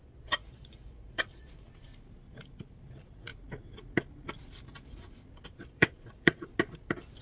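Pizza cutter wheel ticking against a floured wooden board as it chops dough strips into small pieces, in scattered sharp clicks. Near the end, a louder brief scrape as the cut dough is swept together by hand on the board.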